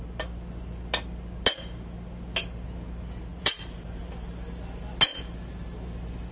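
Hammer blows on a steel drift held against the winch shaft, driving the shaft and its bearing into the crane winch's gear housing: six sharp metallic strikes, three of them loud and spaced about two seconds apart, the last two ringing briefly.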